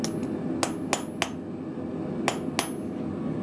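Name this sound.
hammer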